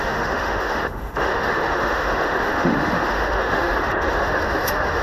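Static hiss from a radio receiver's speaker while it is tuned with no station coming in, cut off sharply in the treble; the hiss drops out briefly about a second in.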